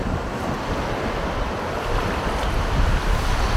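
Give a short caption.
Wind buffeting the microphone over the wash of surf on a beach.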